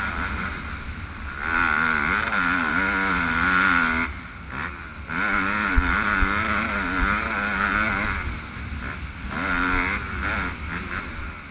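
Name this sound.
motocross bike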